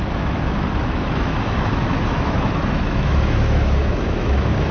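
Street traffic noise: a steady wash of passing vehicles, with a low engine rumble swelling about three seconds in as a heavier vehicle draws near.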